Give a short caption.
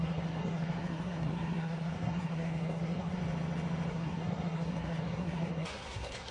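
Kitchen range hood extractor fan running steadily, a loud low hum under a whooshing rush of air.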